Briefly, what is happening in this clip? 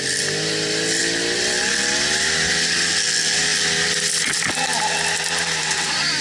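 Side-by-side UTV engine revving up and easing off in several surges.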